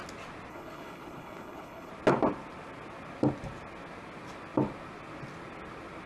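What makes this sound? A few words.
spray can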